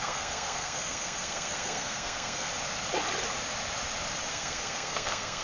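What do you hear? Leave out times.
Stream water rushing and splashing over rocks in a steady, even rush, with a thin high-pitched tone held above it.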